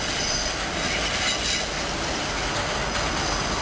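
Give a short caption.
New York City Subway 6 train on an elevated curve, its steel wheels squealing at several high pitches as it approaches and growing louder.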